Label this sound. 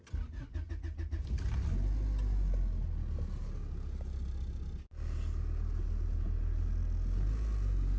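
car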